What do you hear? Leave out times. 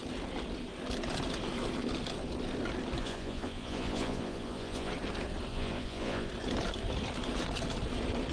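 Trek Marlin 7 hardtail mountain bike ridden along a dirt trail: tyres rolling over dirt, with frequent rattles and knocks from the bike over bumps, louder in surges on rougher or faster stretches.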